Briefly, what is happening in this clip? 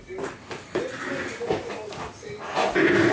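Cardboard blaster boxes being set down and stacked on a tabletop: a string of irregular light knocks and scuffs.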